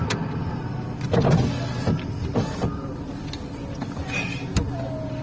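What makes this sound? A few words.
power window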